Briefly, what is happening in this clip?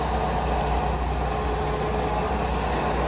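Hitachi ZAXIS 225USR excavator running, its diesel engine humming steadily under a hydraulic whine that steps up and down in pitch several times as the boom and steel-cutter attachment move. Scattered sharp clanks and knocks.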